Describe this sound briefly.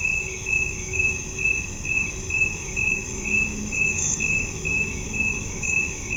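A cricket chirping, slowed to half speed.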